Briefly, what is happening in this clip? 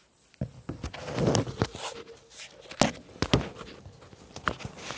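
Handling noise of a phone camera being moved about and set down on a diamond-plate metal surface: a series of knocks, taps and scrapes.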